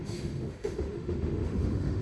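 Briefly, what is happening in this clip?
Freight cars rolling past close by, a low rumble with a few sharp knocks from the wheels.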